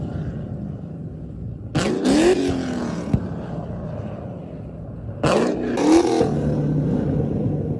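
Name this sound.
car exhaust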